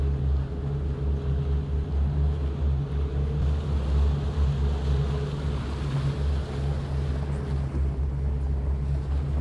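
Twin Honda 90 hp four-stroke outboard motors running steadily under way, a constant drone with a thin whine, over the rush of wake water and wind.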